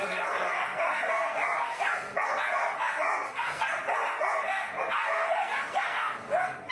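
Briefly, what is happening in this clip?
Two pit bull puppies play-fighting, yipping and barking almost without pause in quick, high-pitched yelps.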